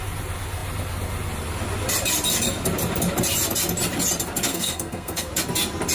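Kobelco SK200 hydraulic excavator's diesel engine running, joined about two seconds in by a rapid, irregular clanking of its steel crawler tracks as the machine travels.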